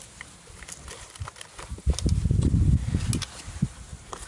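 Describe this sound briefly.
Pieces of bark and twigs being put by hand into a clear plastic tub: irregular bumps and light knocks against the plastic, with handling rustle close to the microphone.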